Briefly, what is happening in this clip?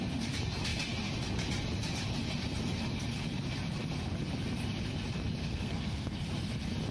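Two express trains running side by side at speed: a steady loud rumble of steel wheels on rails with a light clickety-clack, heard from a coach window of one train as the other's coaches run alongside.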